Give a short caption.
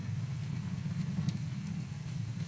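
Safari vehicle's engine starting.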